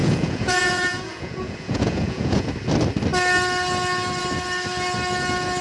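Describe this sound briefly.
Train horn sounding at one steady pitch in several long blasts, broken by a couple of short toots. Under it the rumble and clatter of a train running along the track.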